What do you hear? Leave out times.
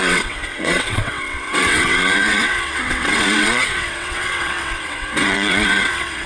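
Yamaha YZ125 single-cylinder two-stroke motocross engine revving up and down in quick rises and falls as it is ridden.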